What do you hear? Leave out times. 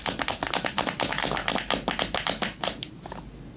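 Plastic zip bag of powdered clay crinkling as it is handled and its contents are poured into a plastic bowl, close to a binaural microphone.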